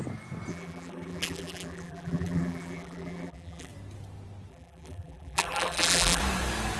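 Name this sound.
car engine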